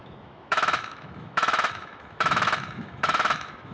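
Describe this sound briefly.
HPA airsoft rifle with a PolarStar F1 engine firing.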